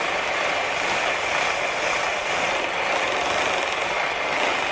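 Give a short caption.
Skew chisel planing a spindle of green wood smooth as it spins on a foot-powered treadle lathe: a steady cutting hiss along with the running lathe.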